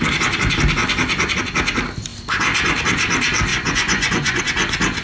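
Scratchcard panels being scraped off in rapid short strokes, with a brief pause about one and a half seconds in.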